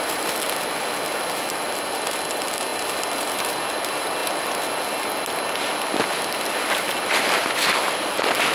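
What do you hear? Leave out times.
Small fire of dry twigs burning faintly, with scattered soft crackles over a steady low hiss.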